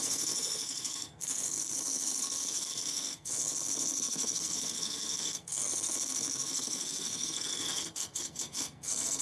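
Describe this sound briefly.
Wood lathe turning, with a cutting tool scraping shavings off the spinning wood: a steady, high hiss.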